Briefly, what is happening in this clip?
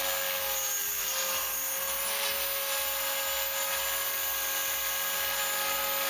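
Electric RC helicopter (Thunder Tiger Mini Titan E325 in an AH-1W Super Cobra scale fuselage) in flight: a steady high motor-and-rotor whine.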